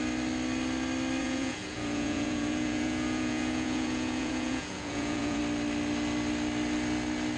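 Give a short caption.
A classic racing motorcycle's engine at full race pace. It accelerates hard.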